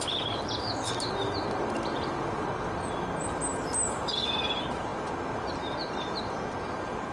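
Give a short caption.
Small songbirds twittering in repeated bursts of rapid, high notes, over a steady background hiss.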